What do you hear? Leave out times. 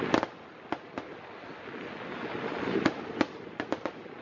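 Aerial fireworks shells bursting with sharp bangs at irregular intervals, about a dozen in all, over a steady rushing noise.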